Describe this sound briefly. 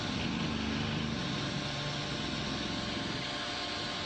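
Heavy construction machinery's engine running steadily, a loud, even noise with a faint steady whine in it.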